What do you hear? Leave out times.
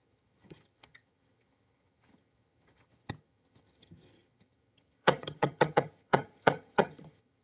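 Hands working a plastic gashapon capsule open.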